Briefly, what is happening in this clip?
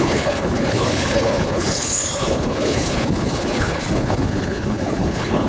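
Loud, steady rumble of a CSX double-stack intermodal freight train's container cars rolling past close by at speed, with steel wheels squealing on the rail and a rapid clicking from the wheels.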